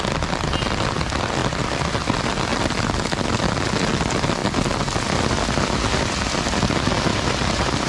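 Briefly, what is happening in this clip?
Heavy rain shower falling steadily, an even, unbroken hiss of rain.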